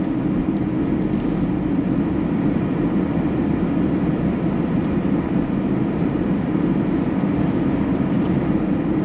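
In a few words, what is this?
vehicle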